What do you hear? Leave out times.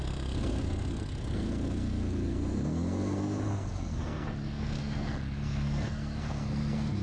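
Quad bike (ATV) engine running under riding load, its pitch rising and falling over and over as the throttle is opened and eased.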